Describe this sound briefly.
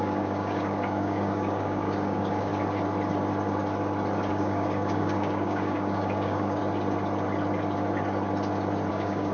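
Electric water pump running with a steady hum, over a constant wash of moving water.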